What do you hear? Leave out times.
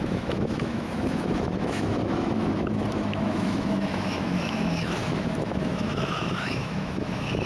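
Steady outdoor city noise: a traffic-like rumble with wind on the microphone, and scattered light knocks and clatter.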